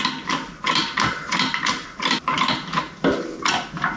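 Small hydraulic shop press being pumped while it presses a bushing into a steering idler arm: a run of light metallic clicks and ticks, several a second, from the pump handle and the press fittings.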